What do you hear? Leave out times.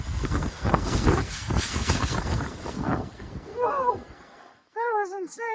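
Loud rushing noise of a board sliding fast down a steep sand dune, with wind buffeting the microphone and sand spraying.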